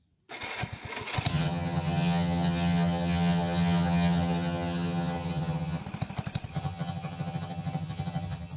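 Scooter engine started on its electric starter, catching within about a second now that the repaired one-way starter clutch engages the crankshaft. It revs, then the firing slows and fades until the engine stops near the end.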